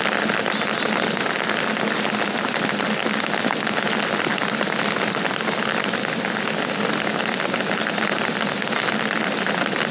New Paltz, NY, USA - Rain Under Trees
The trees in front of College Hall at SUNY New Paltz are a great gathering area for students to gain some shade from the sun. This recording was taken during a rainy day to capture the natural sounds surrounding College Hall. The recording was taken using a Snowball condenser microphone, under an umbrella, and edited using Garage Band on a MacBook Pro.